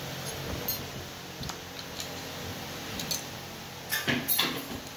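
Steel gearbox parts clicking and clinking as the gear shaft with its gears and synchro rings is handled and turned, with a few scattered ticks and a louder burst of clinks about four seconds in, over a steady background noise.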